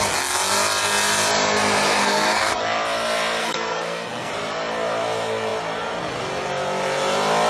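Magnuson-supercharged LS3 V8 in a Holden Commodore drift ute revving hard through a burnout, its pitch repeatedly falling and climbing again as the rear tyres spin.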